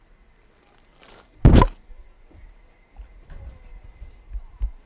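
A single loud, sudden thump a little under two seconds in, followed by a few faint knocks later on.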